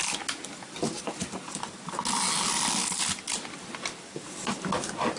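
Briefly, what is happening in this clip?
Hands assembling a paper envelope.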